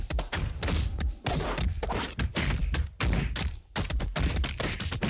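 A loud, dense barrage of heavy thuds and bangs, several a second, with strong bass throughout.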